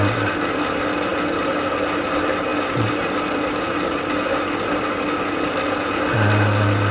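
Metal-turning lathe running steadily, its motor and gear train giving a constant hum of several tones, while the top slide is advanced by hand to index the next start of a multi-start thread. Short low hums come right at the start, briefly about three seconds in, and for nearly a second near the end.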